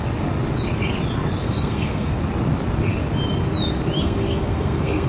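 Birds chirping faintly, many short high calls scattered throughout, over steady low background noise.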